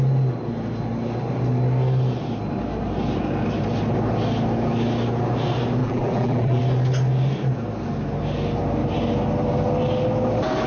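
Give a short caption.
City bus engine running, heard from inside the bus, its pitch stepping up and down and rising as the bus gathers speed, with light rattles over it.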